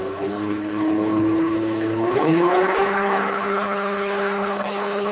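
Can-Am Maverick X3's turbocharged three-cylinder engine running under load on a hub dyno, held at a steady speed, then climbing to a higher steady speed about two and a half seconds in and holding there.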